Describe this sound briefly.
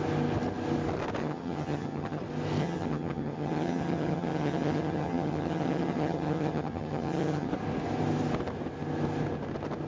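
Raider 26 powerboat's 460 cubic-inch Ford big-block V8 running at speed through a Volvo Penta DPX sterndrive, a steady engine drone with wind buffeting the microphone.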